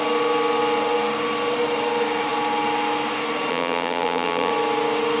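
Chiller plant room machinery running steadily after sequenced start-up: pumps and chillers giving a constant noisy hum with several held tones.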